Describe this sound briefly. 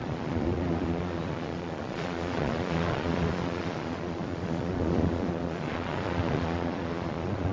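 Ocean surf breaking against rocky sea cliffs, wave after wave.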